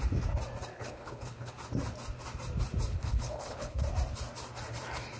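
Bread flour sifted through a stainless steel fine-mesh strainer over a metal bowl: a hand rubs the flour through the mesh and the sieve is shaken, giving a faint rubbing with soft, irregular bumps.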